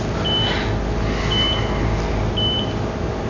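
Hospital bedside monitor beeping steadily: short, high-pitched beeps about once a second, four in all, over a faint room hum.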